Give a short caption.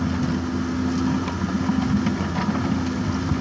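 Komatsu PC200-6 excavator's diesel engine running steadily under load while the bucket works rock and concrete rubble, with loud rattling clatters of stone against the steel bucket several times.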